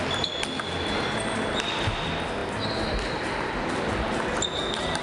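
Table tennis balls clicking off bats and tables in a busy sports hall, with many rallies overlapping in a steady hall din. A few high squeaking tones come and go.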